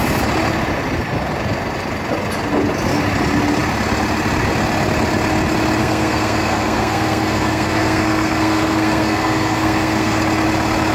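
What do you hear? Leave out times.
DAF LF45 refuse truck running while its hydraulics raise the rear bin lift: a steady engine hum with a steady whine.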